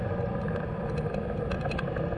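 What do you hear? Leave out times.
Motorcycle engine running under the rider.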